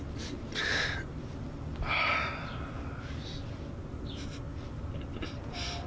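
Small sounds of a person lying in bed: three short, soft, hissy rustles about a second apart, then a few faint ticks, over a low steady room hum.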